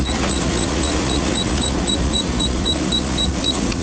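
Sailboat autopilot control keypad beeping in a quick, even string of short high beeps, about four a second, as its course buttons are pressed in wind mode; the beeps stop shortly before the end. Under them runs a steady low rumble of wind and sea noise.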